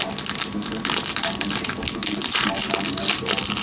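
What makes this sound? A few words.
card pack wrapper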